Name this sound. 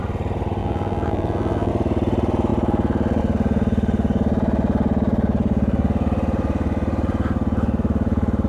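motorcycle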